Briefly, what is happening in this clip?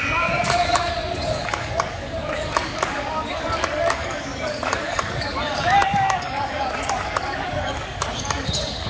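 A basketball being dribbled on a hardwood court amid the steady murmur of voices, echoing in a large gym.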